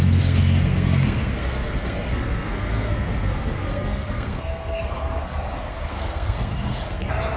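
Outdoor background sound: a low steady hum that fades out after about a second and a half, then quieter background noise with a few faint high bird chirps.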